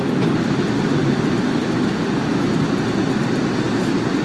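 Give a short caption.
Steady low rumble of a passenger train running along, heard from inside the carriage.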